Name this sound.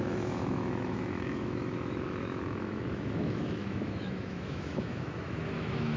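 scooter engine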